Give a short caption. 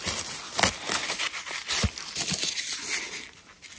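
Dry forest-floor litter and twigs crunching and rustling irregularly.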